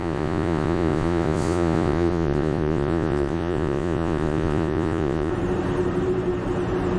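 Steady, loud drone of a container ship's machinery, with a constant humming tone over a broad rushing noise.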